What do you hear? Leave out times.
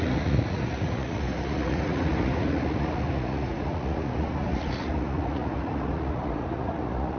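Street traffic dominated by city bus engines.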